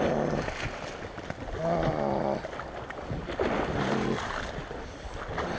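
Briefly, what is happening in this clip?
Small sea waves washing over an icy, slushy shore, with wind buffeting the microphone in uneven gusts.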